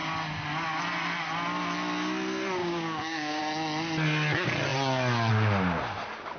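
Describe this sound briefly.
BMW E36 3 Series rally car at full throttle on a closed road stage, its engine revving up and down through gear changes.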